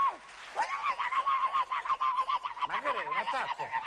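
A man's high, nasal wailing cry held on one pitch: a short one at the start, then a long one from about a second in that wavers near the end.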